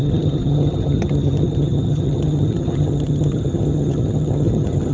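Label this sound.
cricket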